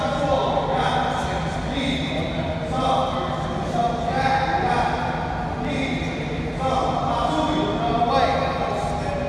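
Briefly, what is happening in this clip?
Indistinct voices talking, echoing in a large gymnasium.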